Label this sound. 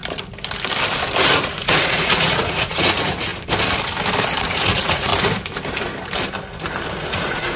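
crinkling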